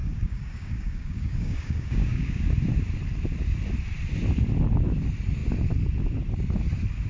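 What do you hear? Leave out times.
Small sea waves washing up on a sandy beach, heavily overlaid by wind buffeting the microphone with a gusty low rumble.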